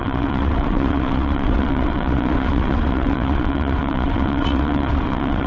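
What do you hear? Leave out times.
Honda Livo's 110 cc single-cylinder engine running steadily in third gear on the move, with a heavy low rumble of wind on the camera microphone.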